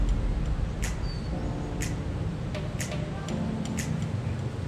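Sharp, even ticking about once a second over a low background hum.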